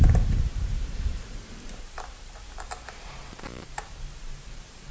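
A low rumble of handling at the start, then a few faint, scattered light clicks: a small pentalobe screwdriver and tiny screws against a MacBook Air's aluminium bottom case as its screws are taken out.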